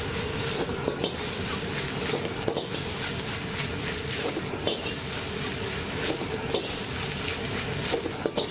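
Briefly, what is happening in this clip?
Fried rice sizzling in a wok over a gas flame while a metal ladle stirs it, scraping and clacking against the wok many times at an uneven pace, over a steady rushing noise.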